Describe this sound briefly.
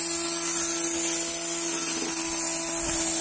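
Homemade electric grass cutter built from an angle grinder, its motor running steadily with a high-pitched whine.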